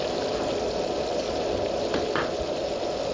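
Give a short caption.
Battered pork pieces deep-frying in a wok of hot oil: a steady, continuous sizzle and bubbling, over the even rush of the wok's gas burner.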